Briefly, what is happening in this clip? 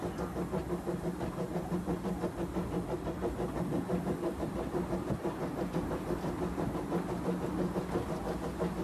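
Ride-on garden-railway steam locomotive working along.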